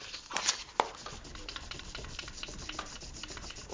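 Back of a cast steel chisel being rubbed on 1200-grit wet and dry paper over a flat block: faint, quick, even rubbing strokes. This is the back being flattened and polished.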